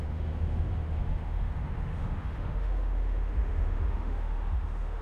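A steady low rumble, slightly louder in the middle stretch.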